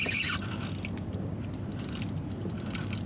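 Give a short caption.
Spinning reel on a hooked sheepshead.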